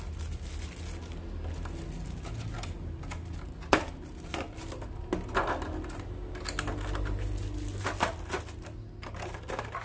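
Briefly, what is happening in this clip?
Hands handling product packaging: scattered clicks and taps from a clear plastic tray and a boxed accessory insert, with crinkling of plastic bags and rustling of a cardboard carton.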